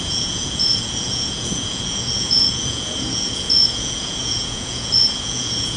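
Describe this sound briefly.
Night-time crickets trilling steadily.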